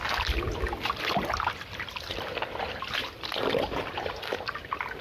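Shallow creek water trickling over rocks and gravel, with a few louder irregular scuffs.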